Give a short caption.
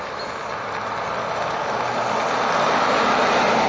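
Subaru Forester e-Boxer SUV driving through a muddy, puddled track.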